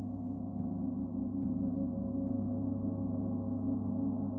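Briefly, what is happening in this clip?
Large planetary gongs (Sun, Full Moon and Earth) played with a soft mallet, giving a continuous wash of deep, overlapping ringing tones.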